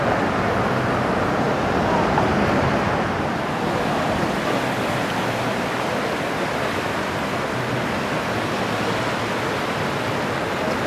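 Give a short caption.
River water rushing steadily past wading anglers, an even, unbroken rush of flowing current.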